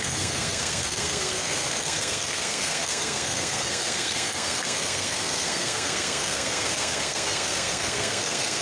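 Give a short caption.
Steady rain falling on a gravel yard and puddle, with a thin stream of runoff pouring from above and splashing into the puddle.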